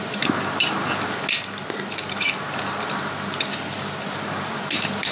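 Light metallic clicks and taps from a Lockwood 885 window lock and its key being handled. A few scattered clicks, the sharpest about a second in, then a quick run of clicks near the end.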